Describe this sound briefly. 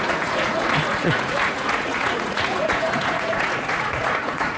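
Studio audience applauding and laughing.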